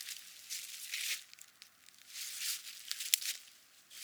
Sound effects > Natural elements and explosions
Grass and leaves rustling
Rustling in autumn leaves and grass. Recorded with a Rode NTG-3.